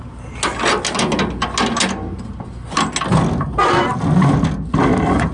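Close handling noise: fleece fabric rustling against the microphone, with irregular runs of clicks and rattles as the phone and its mount are moved. The noise comes in two bursts, about half a second in and again from about two and a half seconds in to near the end.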